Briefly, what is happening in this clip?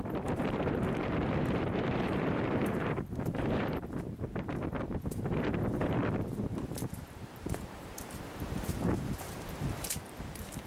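Wind blowing across the camera microphone, loud and steady.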